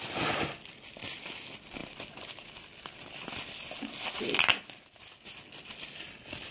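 Tissue paper and plastic bubble wrap crinkling and rustling as a small package is unwrapped by hand. The crackle comes in uneven bursts, loudest at the start and again about four seconds in.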